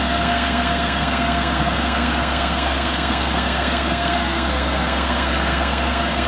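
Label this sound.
excavator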